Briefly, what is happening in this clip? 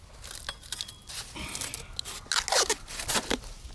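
Crusty snow crunching and scraping as a flat divider panel is pushed and worked down into it by hand.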